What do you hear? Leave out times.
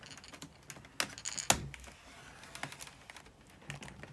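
Small screwdriver prying up the plastic keyboard trim strip of a Dell Inspiron N5110 laptop: irregular plastic clicks and snaps as its clips come loose, a couple of them sharper, with short scraping sounds between.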